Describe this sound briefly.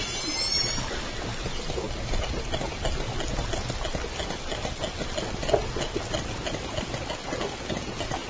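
Underwater hydrophone audio of southern resident killer whales (J Pod).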